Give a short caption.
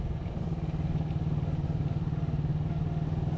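Small motorcycle engine running steadily while riding over a dirt road, its note lifting slightly late on. Spells of fast clicking rattle come and go over the engine.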